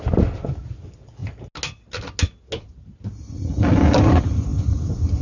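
Gas stove burner being lit: several sharp igniter clicks, then the flame's steady low rush from about two and a half seconds in.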